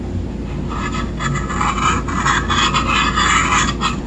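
Paintbrush strokes on a wooden birdhouse: a faint run of quick scratchy brushing that starts about a second in and stops suddenly at the end.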